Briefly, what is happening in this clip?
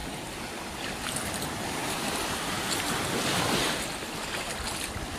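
Lake waves washing onto a sandy shore.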